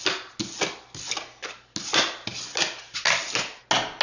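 Tarot cards being handled over a wooden tabletop: a quick, irregular run of sharp taps and flicks, about a dozen in four seconds, as cards are pulled from the deck and laid or tapped down.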